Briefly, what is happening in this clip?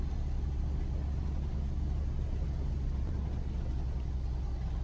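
Loaded log truck's diesel engine running steadily in gear on a steep downhill grade, heard from inside the cab: an even low drone with a faint steady high whine.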